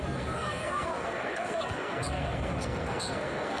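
A basketball being dribbled on a hardwood arena court, with voices in the background.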